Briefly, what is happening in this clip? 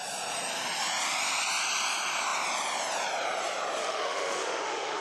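Radio-controlled Scorpion model jet flying past.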